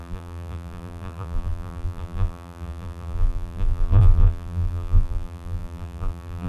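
A fat bike riding over a bumpy, leaf-covered dirt trail, heard through a mounted action camera: a steady low rumble and jolting with scattered light rattling clicks, and a harder thump about four seconds in.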